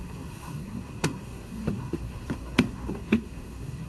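A handful of light, sharp clicks and taps at irregular intervals as a person shifts his weight and grips the edge of an office desk, over a low room hum.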